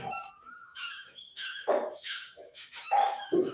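A marker squeaking and scratching on paper in a series of short, faint strokes as a word is handwritten.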